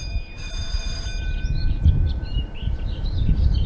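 Train horn sounding a steady high note with a short break about half a second in, lasting under two seconds. Then small birds chirping, over a low rumble of wind on the microphone.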